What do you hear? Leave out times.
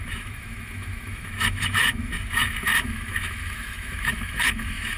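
Wind rushing over the microphone of a camera on a hang glider in flight: a steady low rumble.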